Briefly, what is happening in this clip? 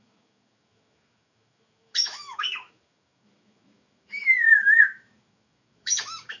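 African grey parrot giving a string of about seven short calls and whistles with pauses between.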